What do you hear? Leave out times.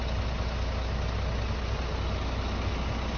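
Scania R tractor unit's diesel engine idling steadily, a constant low hum.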